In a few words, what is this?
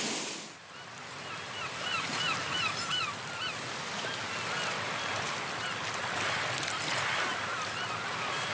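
rain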